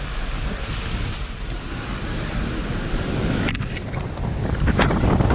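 Wind on an action camera's microphone: a loud, steady rushing noise, heaviest in the low end. About three and a half seconds in it changes and turns gustier, with sharp short buffets.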